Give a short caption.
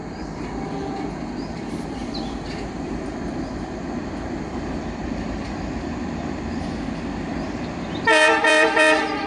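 Horn of a WDP-4D diesel locomotive sounding.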